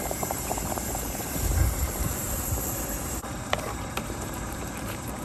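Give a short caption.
Tomato-onion masala gravy sizzling and simmering in a frying pan on a gas burner, a little water just added, as it is stirred with a wooden spatula.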